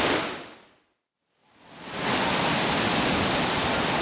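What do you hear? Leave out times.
Strong gusty wind buffeting the microphone, a steady rushing noise with rumbling low down.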